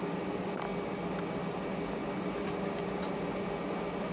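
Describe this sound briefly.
Steady cabin noise inside an Airbus A319 taxiing with its engines at idle: an even hum of engine and air-conditioning noise with several steady tones.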